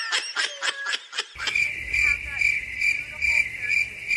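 High-pitched laughter for about the first second and a half, then it cuts off and crickets chirp steadily at about three chirps a second over a low rumble.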